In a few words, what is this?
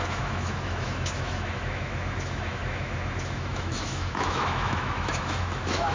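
tennis ball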